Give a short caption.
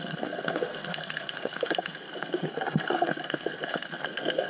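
Underwater ambience heard through a GoPro housing: a faint steady hiss scattered with irregular sharp clicks and crackles.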